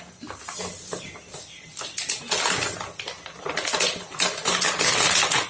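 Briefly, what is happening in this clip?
Metal spoon scraping and clinking against a metal kadai while rice flour is added and dry-roasted.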